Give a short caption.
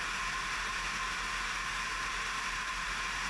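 Steady rush of in-flight wind over a wing-mounted camera on a DV20 Katana light aircraft in cruise, with a constant engine and propeller drone beneath it. A steady high tone runs through the noise, and there are no changes in power or pitch.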